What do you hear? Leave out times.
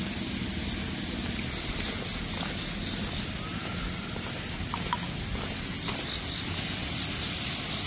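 Forest ambience.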